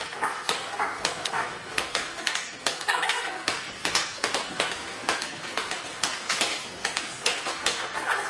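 Many irregular slaps and taps, several a second, of hand strikes landing on padded sparring gloves, with voices calling out.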